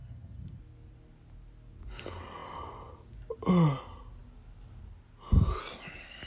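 A person breathing and sighing: a breath about two seconds in, a short voiced sigh falling in pitch near the middle, then a low bump and another breath about a second and a half later.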